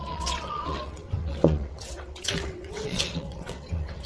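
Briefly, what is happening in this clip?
Close-up eating sounds of two people eating rice and fish curry by hand: wet chewing and lip smacks, and fingers squelching through the rice.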